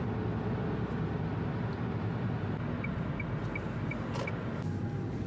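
Car in motion heard from inside the cabin: a steady drone of engine and tyre road noise. A little past the middle, five faint short beeps come at an even pace.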